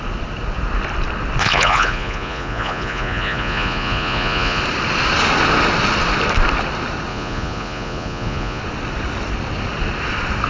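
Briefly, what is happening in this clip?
Breaking surf and water washing around a camera held at the waterline, a steady rush that swells and fades.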